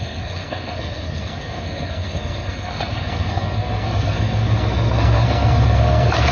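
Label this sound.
passing train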